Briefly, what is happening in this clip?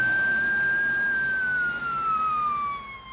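Ambulance siren wailing in long slow sweeps: one long fall in pitch.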